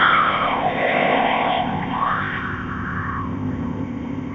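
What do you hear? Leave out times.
A woman screaming "Somebody help me!" from a car driving past, heard through a Ring doorbell camera's microphone.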